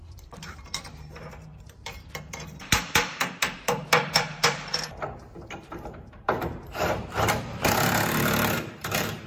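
A steel hammer beats a bent steel hinge-mount bracket flat against a steel welding table, in a fast run of sharp metal strikes, about five a second for two seconds. Near the end a cordless power tool runs in bursts on the truck's sheet-metal body.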